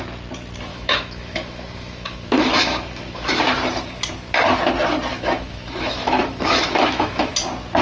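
Metal spoon stirring thick chicken masala in a metal pot, with irregular clinks and scrapes of the spoon against the pot's sides and bottom.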